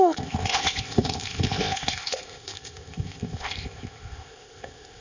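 Water sloshing and splashing around a gill net being hauled in by hand while wading, with wind on the microphone; the sloshing eases off after about four seconds. A short falling tone sounds right at the start.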